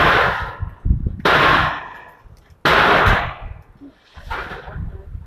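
Corrugated metal roofing sheets banging and clattering against a steel roof frame as they are torn off. There are three loud crashes, at the start, about one and a half seconds in and about three seconds in, each ringing away over about a second, and a fainter one near the end.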